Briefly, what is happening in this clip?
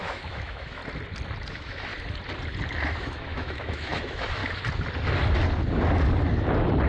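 Seawater splashing and sloshing around a surfboard as a surfer paddles into a big wave, with wind buffeting the microphone.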